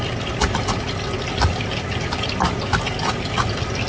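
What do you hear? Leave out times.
Chef's knife cutting a red onion on a bamboo cutting board.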